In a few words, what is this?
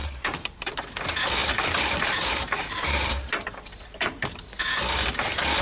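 car engine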